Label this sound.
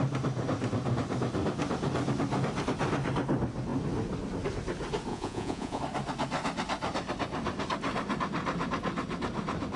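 steam locomotive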